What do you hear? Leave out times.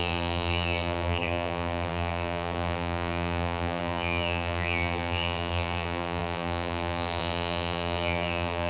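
Songbirds singing and calling.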